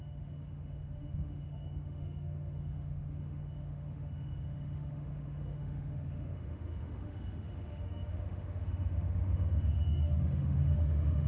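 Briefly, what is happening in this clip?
Diesel train approaching.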